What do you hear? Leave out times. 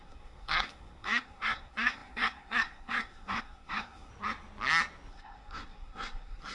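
Domestic ducks quacking.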